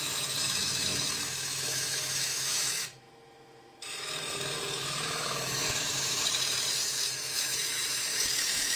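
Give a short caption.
A turning tool cutting into a large spinning wooden disc on a wood lathe, shaping a decorative bead.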